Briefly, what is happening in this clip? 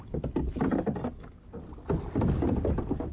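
Water sloshing and slapping against a fishing kayak's hull in a swell. It comes in irregular noisy bursts, about half a dozen.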